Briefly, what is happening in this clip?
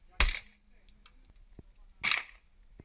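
Gunshots from a carbine in an indoor shooting range.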